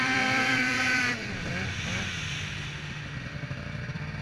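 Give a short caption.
Snowmobile engine revving in about four throttle bursts.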